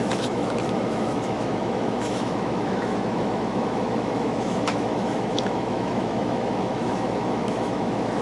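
Steady room noise, a low hum under an even hiss, with a few faint clicks.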